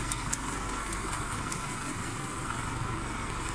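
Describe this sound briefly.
Engine of a concrete pump running steadily as concrete is delivered to a footing pit.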